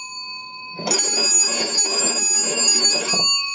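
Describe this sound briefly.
The original twin bells of an AT&T wooden wall crank telephone ringing as its hand-cranked magneto is turned.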